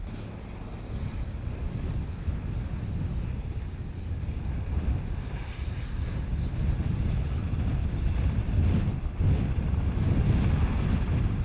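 Low-flying military helicopter rotor noise: a heavy, steady rotor thump that grows louder toward the end as a UH-60 Black Hawk passes close, with wind rumbling on the microphone.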